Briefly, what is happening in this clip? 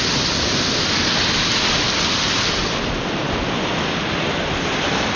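Whitewater rapids rushing in a steady roar of moving water, with wind buffeting the microphone.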